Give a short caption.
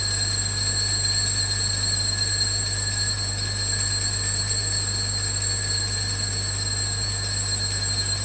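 Altar bells rung without a break as the priest blesses the people with the monstrance at benediction.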